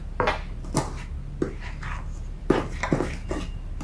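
Wooden spoon stirring thick cake batter in a stainless steel bowl, knocking and scraping against the bowl in faint, irregular strokes about every half second.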